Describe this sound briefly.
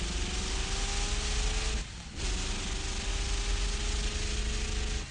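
Auto Union Typ C's supercharged 6-litre V16 racing engine pulling hard through the gears.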